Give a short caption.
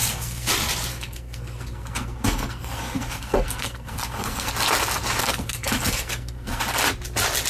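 Plastic wrappers of Bowman Draft baseball card packs crinkling and being torn open by hand.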